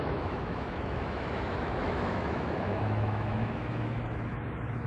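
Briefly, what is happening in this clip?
Steady rumbling outdoor noise.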